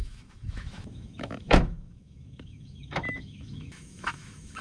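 Knocks and clatter of fishing gear being handled in a car, over a low rumble, with one heavy thunk nearly two seconds in.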